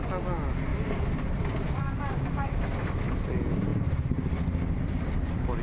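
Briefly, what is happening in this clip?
Steady low rumble of a bus engine heard from inside the passenger cabin, with voices over it.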